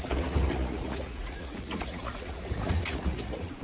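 Steady low rumble of a fishing boat at sea, with wind on the microphone, and a single sharp knock about three seconds in.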